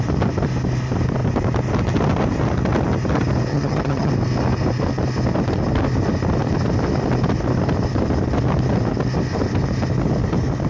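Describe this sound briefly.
Yamaha 150 outboard motor running steadily while the boat is under way, with wind buffeting the microphone and water rushing in the wake.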